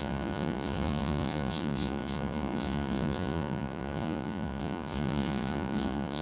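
A paintbrush's bristles scrubbing over a drill machine's plastic trigger switch to brush it clean, in quick strokes at about four a second, over a steady low hum.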